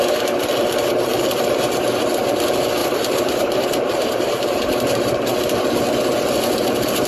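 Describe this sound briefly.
Lincoln Idealarc 250 transformer arc welder humming steadily under heavy load, drawing about 40 amps from the mains.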